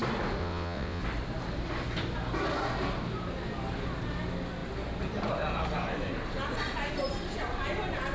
南庄公有零售市場, Miaoli County - In the public retail market
In the public retail market, traffic sound, Traditional market, Binaural recordings, Sony PCM D100+ Soundman OKM II